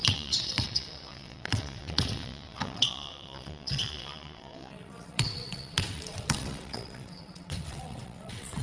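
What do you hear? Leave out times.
Basketball bouncing on a hardwood gym floor during one-on-one play, with repeated sharp thuds and short high sneaker squeaks.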